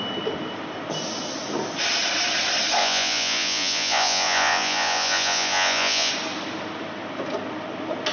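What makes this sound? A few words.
CNC mill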